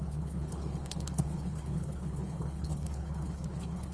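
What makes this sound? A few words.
hum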